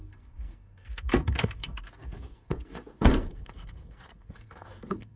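Several dull thumps and knocks, the loudest about three seconds in, over a low rumble.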